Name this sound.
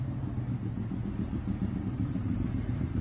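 traffic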